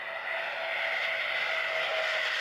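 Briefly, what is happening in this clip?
Eurofighter Typhoon's twin EJ200 turbofans on landing approach, passing low.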